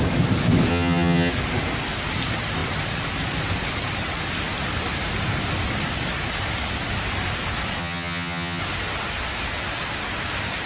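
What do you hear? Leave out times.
Steady rain falling on a wet paved square, with low rumbling swells that rise and fade a few times.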